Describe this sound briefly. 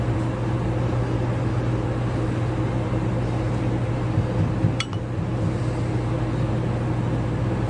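A 1960s Toastmaster Model 5302 12-inch electric fan running: a steady motor hum with the rush of its spinning blades.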